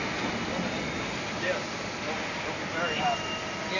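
Steady hum and hiss of running machinery, with faint voices in the background.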